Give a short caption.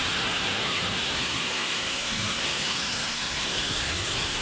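Small waterfall from a cliff-top land drainage gutter pouring down the cliff and splashing onto the beach, a steady rush of running water; it is in full flow after heavy overnight rain.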